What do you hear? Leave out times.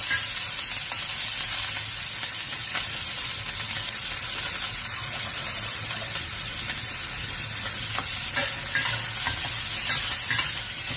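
Celery and garlic sizzling as they are stir-fried in a stainless steel wok.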